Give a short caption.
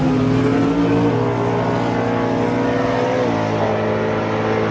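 A drag car launching hard from the starting line and accelerating away down the strip at full throttle.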